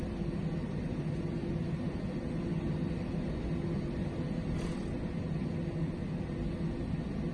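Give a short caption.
Airbus A320 cabin noise while taxiing, heard over the wing: a steady rumble and hum from the idling jet engines.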